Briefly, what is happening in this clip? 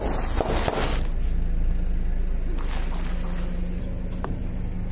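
Car tyre rolling over and crushing objects.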